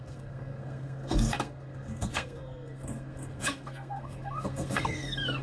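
Kitchen knife slicing through lotus root and striking the cutting board, a handful of sharp chops spaced irregularly about a second apart, over a steady low hum. A brief sliding high tone comes about five seconds in.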